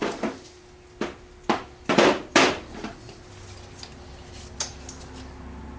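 Short rustling and scraping handling noises from gloved hands working ATV ignition wiring and plastic connectors, five quick ones in the first three seconds.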